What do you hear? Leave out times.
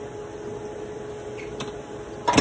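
Kitchen utensils clattering.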